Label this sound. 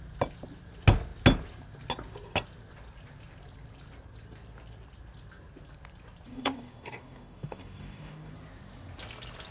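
cleaver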